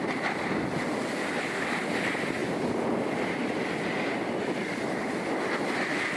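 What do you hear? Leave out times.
Steady scraping rush of edges sliding over packed, groomed snow during a run down a piste, with wind buffeting the microphone.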